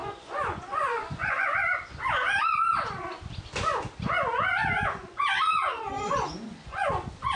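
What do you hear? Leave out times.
Four-day-old Barbado da Terceira puppy crying in repeated high, wavering squeals while it is handled for early neurological stimulation.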